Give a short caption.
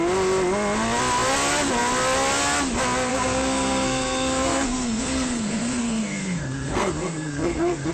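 Open-cockpit sports-prototype race car's engine heard from the cockpit, revving hard and dropping back again and again as it accelerates and brakes through slalom cones.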